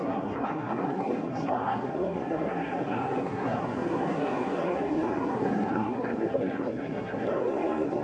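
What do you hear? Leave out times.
Speedway motorcycles racing on a dirt oval, several engines running at once with their pitch rising and falling as the riders throttle on and off.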